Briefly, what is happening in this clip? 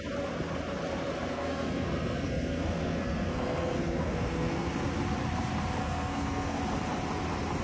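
Heavy diesel earthmoving machinery running under load: a steady engine drone over a dense mechanical rumble.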